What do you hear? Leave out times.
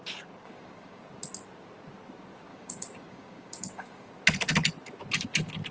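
Computer keyboard keystrokes and clicks, sparse and irregular.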